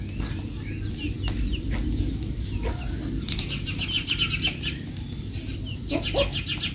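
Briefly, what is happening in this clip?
Chickens clucking faintly.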